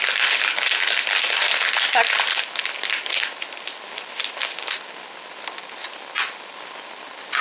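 Small clear plastic sweet bag crinkling as it is handled, a dense run of crackles for about three seconds, then a few scattered crackles and two sharp clicks near the end.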